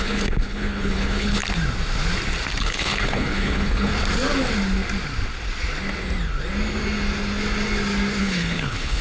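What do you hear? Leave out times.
Jet ski engine running at speed, its steady drone dropping in pitch and climbing back a few times, over the rush of water and spray off the hull.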